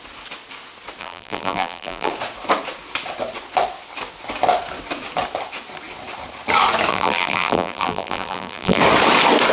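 A sleeping dog's paws scuffing and knocking against the carpet in quick irregular strokes as it runs in its sleep, building to a louder scramble and then a heavy thud and clatter near the end as it jumps up and runs into the wall.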